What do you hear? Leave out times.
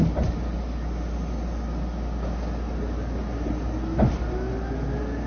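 Seibu 10000-series electric train pulling away from a stop, heard from inside the car: a steady low hum under a motor and gear whine whose pitch rises slowly as the train gathers speed.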